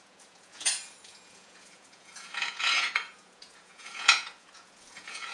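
Pizza-cutter wheel rolling through a rolled omelette and scraping across a hard chopping board: four separate cutting strokes, the longest near the middle and the loudest a little after.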